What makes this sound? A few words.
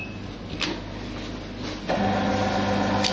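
needle detector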